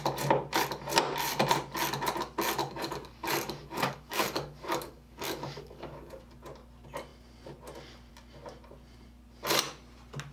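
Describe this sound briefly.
Hand push drill pumped into a wooden board.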